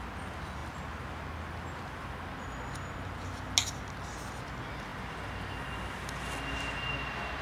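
Steady low outdoor background rumble, with one sharp click a little under four seconds in.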